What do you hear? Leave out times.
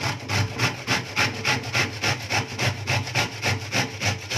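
Bottle gourd being grated on a stainless-steel box grater.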